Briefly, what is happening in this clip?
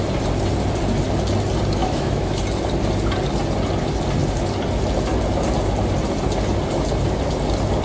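Front-loading washing machine in its wash cycle, the drum turning wet laundry: water sloshing over a steady low motor hum, with small ticks and splashes.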